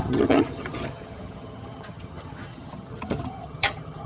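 A ratchet strap being taken off a trailer load: the webbing scrapes and slides, with a burst of clicks and rattles at the start and a couple of sharp clicks near the end.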